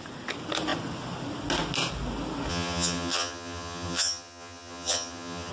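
Thin plastic slime tub squeezed and pressed with the fingers, giving a string of sharp clicks and pops about a second apart, the loudest about three and a half seconds in.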